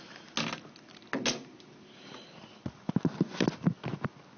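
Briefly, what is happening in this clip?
Handling noise from the recording phone or camera: irregular knocks, taps and rubbing against the microphone.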